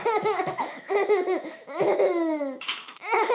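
A baby laughing in loud, high-pitched bursts, with one long falling laugh a little after halfway and a short breathy burst about two and a half seconds in.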